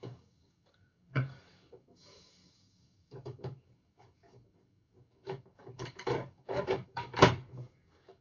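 Clicks and knocks of the plastic casing of a CNY portable embroidery machine as its end cover is fitted and pressed into place by hand. The knocks come thicker and sharper in the second half.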